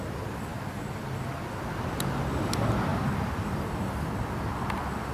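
Steady low outdoor rumble, with a few light, sharp clicks about two and a half and four and a half seconds in as small parts of a Poulan chainsaw's fuel system are handled while its primer bulb is swapped.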